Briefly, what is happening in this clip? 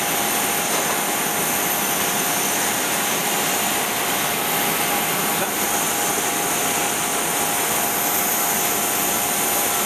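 Airbus A320's jet engines at taxi power.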